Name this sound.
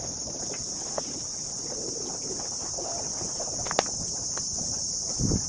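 insects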